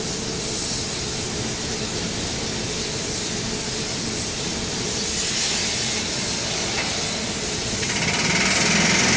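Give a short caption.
Steady hissing noise of a working blast furnace being tapped, with molten iron running and sparks flying at the taphole.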